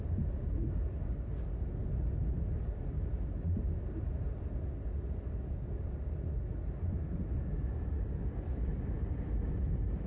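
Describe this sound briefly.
Hurricane-force wind buffeting the microphone in a steady low rumble, with storm-surge waves washing and breaking over a flooded road.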